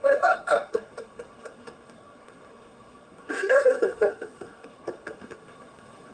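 A man laughing in two bouts, one in the first second and another about halfway through. Each bout is a run of quick 'ha' pulses that fade away.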